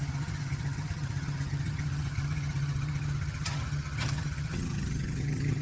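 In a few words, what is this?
motorcycle engine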